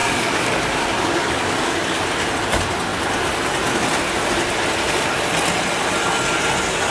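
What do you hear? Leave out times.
Model trains running on a layout: a steady rolling rumble and clatter of wheels on track, with a couple of sharp clicks.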